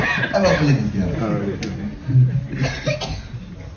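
Speech: a voice talking in short phrases, fading quieter toward the end.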